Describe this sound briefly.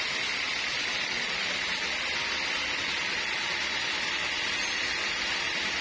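Vertical band sawmill running steadily as its blade rips lengthwise through an acacia mangium log, an even mechanical hiss and whine of the blade in the wood.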